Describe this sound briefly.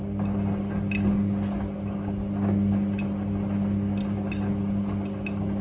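Midea front-loading washing machine tumbling a wash load: a steady motor hum with irregular clinks and ticks as zippers and hard items in the laundry knock against the drum and door glass.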